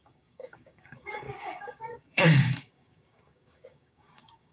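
A person clears their throat once, hard and loud, about two and a half seconds in, just after a soft murmur of voice; a couple of faint clicks follow near the end.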